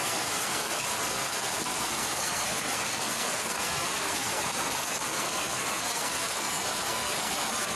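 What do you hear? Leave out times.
Steady heavy rain falling on roofs and a wet concrete passage. A stream of rainwater from a roof gutter pours into a full plastic drum and splashes over its rim.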